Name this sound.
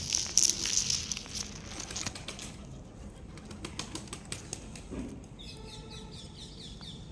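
tortoise eating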